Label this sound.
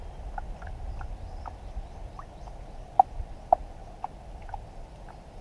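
clicks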